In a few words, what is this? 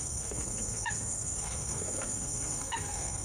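marsh wildlife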